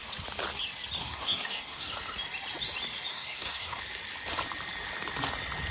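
Footsteps crunching on a gravel path, about one a second, with birds chirping and the splash of a garden fountain's water jet behind them.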